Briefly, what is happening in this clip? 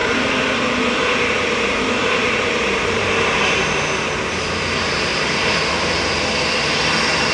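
Jet airliner engines running, a steady rumble with a whining tone.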